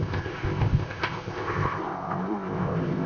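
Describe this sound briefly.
Rally car engines at full power.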